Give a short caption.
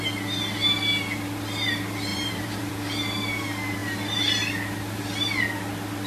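Recorded cat meows played back to a pet cat.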